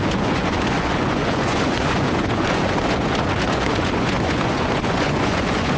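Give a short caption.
Steady rumble of a passenger train running over a long rail bridge, heard from aboard, with wind rushing over the microphone.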